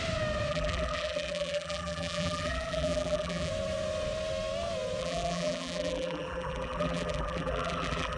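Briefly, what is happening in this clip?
FPV racing quadcopter's motors and propellers whining steadily, as heard from its own onboard camera, the pitch wavering slightly with throttle.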